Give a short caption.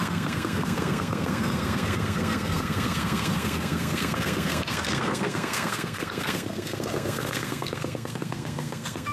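Motorcycle engine running at low speed as the bike rides along a muddy, rutted dirt trail.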